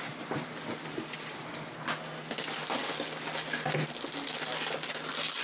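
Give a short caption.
Foil trading-card pack wrappers and plastic card holders being handled, crinkling and rustling with scattered light clicks.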